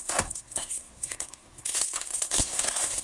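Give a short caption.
Sports card packaging being opened and handled by hand: a plastic wrapper crinkles and tears, with cards and a small cardboard box clicking and knocking on the desk. The rustling comes and goes, louder in a few stretches.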